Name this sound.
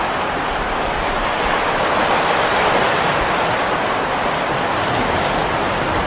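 sea waves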